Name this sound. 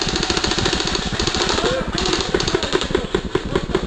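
airsoft gun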